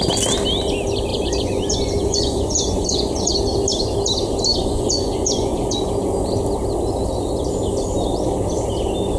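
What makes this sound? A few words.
bird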